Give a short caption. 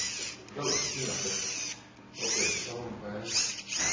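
Small electric motor whirring in about six short bursts, each with a pitch that rises and falls.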